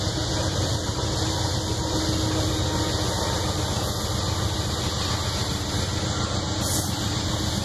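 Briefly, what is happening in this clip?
Amtrak Auto Train's bilevel passenger cars rolling steadily past: continuous wheel-on-rail noise.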